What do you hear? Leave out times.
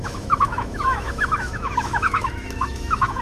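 A pack of African wild dogs twittering.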